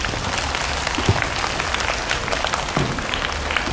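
Audience of schoolchildren applauding, a steady patter of many hands clapping at once.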